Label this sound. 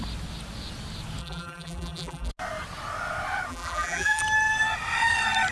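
rooster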